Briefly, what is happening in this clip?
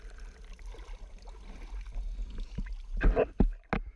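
Knocks and water sloshing from handling on a kayak, over a steady low rumble on the microphone, in three clusters.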